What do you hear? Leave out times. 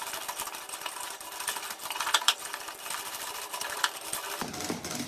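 Metal hand whisk beating partly frozen chocolate ice-cream mixture in a ceramic bowl, a rapid run of light clicks and scrapes of the wires against the bowl.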